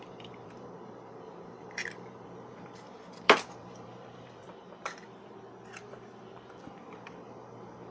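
An egg cracked into a glass mixing bowl: a sharp crack about three and a half seconds in, among a few lighter clicks and taps of shell and handling. A faint steady hum runs underneath.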